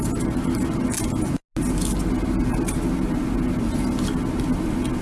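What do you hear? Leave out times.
Steady low background hum with a few light metallic clicks from small LED wire leads being handled and bent.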